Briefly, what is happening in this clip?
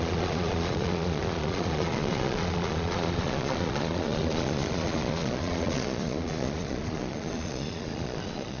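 Freight train passing.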